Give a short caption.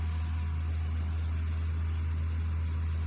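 Harvesting machine running steadily with a loud, deep drone.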